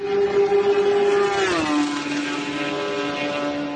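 Racing car engine note, starting abruptly and held high and steady, then dropping in pitch about two seconds in like a car passing by, and fading away near the end.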